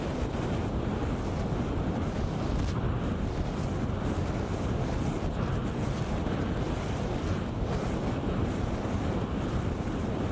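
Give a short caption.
Wind rushing over the flying wing's onboard microphone while it glides.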